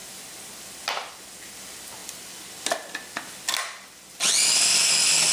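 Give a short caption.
Small red electric food processor pureeing tomatoes and green chillies.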